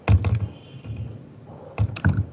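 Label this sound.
thunk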